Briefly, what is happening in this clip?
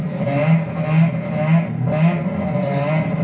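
Drag race car's engine running hard at the strip, its pitch rising again and again as it revs and accelerates away down the track.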